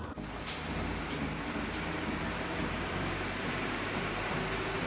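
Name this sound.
bus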